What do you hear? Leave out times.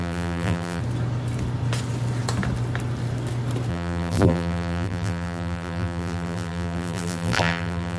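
Raw chicken thighs being handled out of a plastic-wrapped foam tray onto a cutting board: a handful of short, sharp knocks and rustles spread out over a steady low hum.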